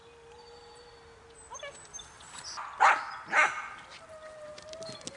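A dog barks twice, about half a second apart, a little past the middle.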